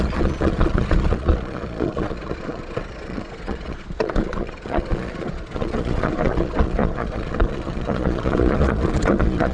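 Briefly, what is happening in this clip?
Santa Cruz Heckler mountain bike riding down a rough dirt trail: steady tyre and rolling noise, with the chain and frame rattling and knocking over bumps throughout.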